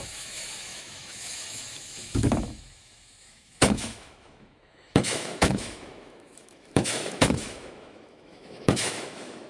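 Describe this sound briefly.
Aerial fireworks going off shot after shot.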